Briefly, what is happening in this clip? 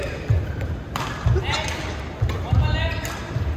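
Badminton rally: rackets striking the shuttlecock with sharp cracks at an irregular pace, over the low thuds of players' feet landing on the court mat, in a large echoing sports hall.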